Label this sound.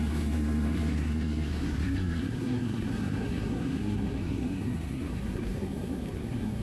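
vehicle engine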